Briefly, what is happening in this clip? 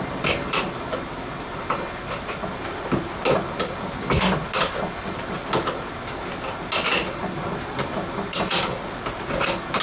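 Sharp, irregular metallic clicks from a hand tool loosening the bolt on a furnace blower motor's mounting bracket, sometimes singly and sometimes in quick pairs or runs.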